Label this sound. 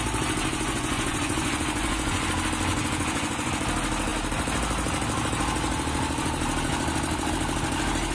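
diesel engine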